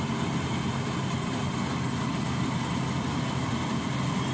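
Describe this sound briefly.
GreenStar combine harvester running steadily while it cuts standing rice: a constant engine and machinery drone.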